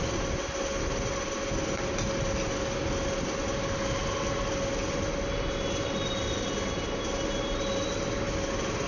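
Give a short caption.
A steady mechanical hum with a constant pitch runs throughout. Now and then a steel spoon clinks against the plates.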